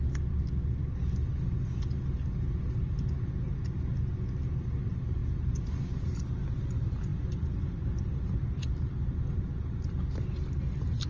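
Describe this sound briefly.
Steady low rumble of road and engine noise inside a moving car's cabin, with scattered faint clicks and a few brief hisses.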